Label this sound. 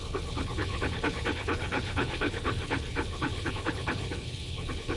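dog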